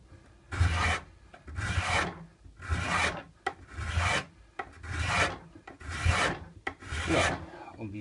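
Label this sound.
card scraper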